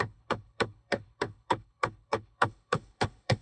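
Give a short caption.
Irregular wooden knocks of logs and boards being handled and struck with a hatchet.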